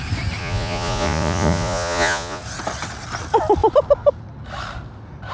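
Radio-controlled off-road buggies running on loose dirt: motor whine rising and falling with the throttle over tyre scrabble. About two-thirds through, a quick run of about six short high-pitched yelps cuts in.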